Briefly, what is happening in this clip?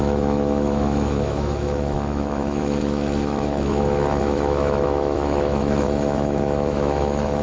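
Cessna Caravan's single PT6A turboprop engine and propeller running with a steady buzzing drone, over wind noise.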